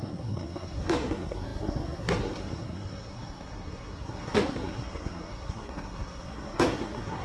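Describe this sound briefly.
Distant aerial fireworks going off in an irregular string of sharp bangs, each trailing a rolling echo, over a steady low rumble.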